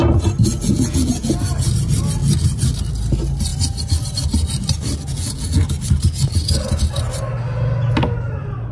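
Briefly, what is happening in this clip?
Hand wire brush scrubbing surface rust off a steel knife blade in rapid back-and-forth strokes.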